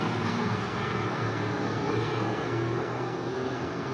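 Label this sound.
race car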